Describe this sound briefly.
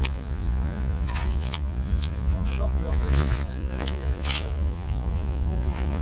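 Low rumble of wind buffeting the microphone and rustle of the camera being carried while walking, with scattered clicks and knocks throughout.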